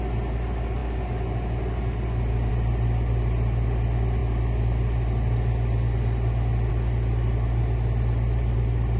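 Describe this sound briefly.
Mini excavator's diesel engine running steadily as its boom lifts a heavy water tank off a trailer.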